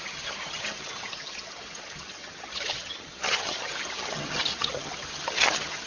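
Choppy seawater lapping and splashing against the hull of a small boat under way, in irregular splashes a second or so apart. It gets a little louder about halfway through.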